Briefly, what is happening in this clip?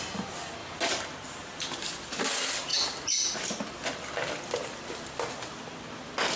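Potting soil being scooped with a plastic tub and poured into plastic planters: irregular scrapes, rustles and knocks of plastic against plastic and soil, some ending in short high squeaks.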